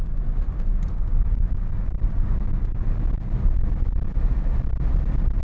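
Renault Megane 4 being driven under throttle, heard from inside the cabin: a steady low rumble of engine and road noise.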